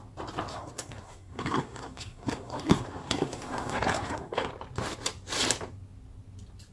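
Paperboard bakery box being opened: the lid is pulled up and its clear plastic window crinkles, in a run of irregular crackles and rustles that stops about five and a half seconds in.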